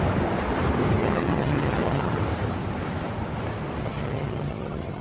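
Water rushing and churning in the ride boat's concrete flume channel as the boat moves along it: a steady, loud rush that eases slightly in the second half.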